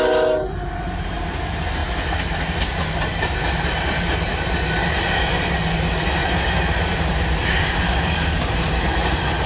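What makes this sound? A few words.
freight train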